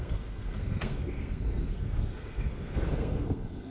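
Wind buffeting the microphone of a helmet or body camera on an electric unicycle moving at about 12 km/h, a heavy fluctuating low rumble, mixed with the rolling of the tyre over the rough dirt trail.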